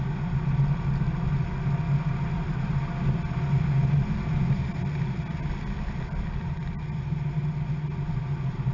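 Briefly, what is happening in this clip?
2009 Corvette Z06's 7.0-litre LS7 V8 heard from inside the cabin at speed.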